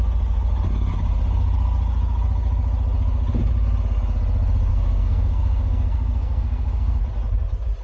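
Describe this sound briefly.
Royal Enfield Himalayan 410's single-cylinder engine running loud through a MASS slip-on exhaust with the dB killer removed, a deep, rapid thumping exhaust beat.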